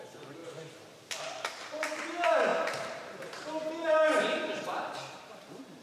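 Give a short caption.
Futsal play on an indoor court.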